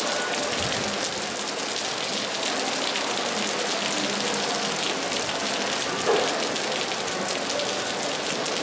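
Heavy tropical rain shower pouring down and splashing on wet stone paving, a steady dense hiss of countless drop impacts.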